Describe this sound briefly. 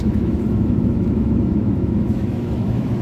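Isuzu six-cylinder diesel engine of a Hitachi ZX350LC-3 excavator running steadily, a continuous low engine rumble with a steady hum.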